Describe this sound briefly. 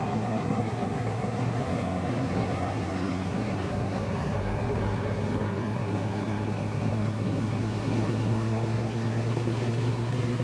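CP 1900-series diesel locomotive No. 1909 with its engine running steadily as it moves along the line.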